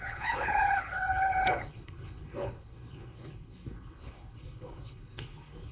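A rooster crows once, a single call of about a second and a half that steps and glides down slightly in pitch before it stops, followed by a few faint ticks.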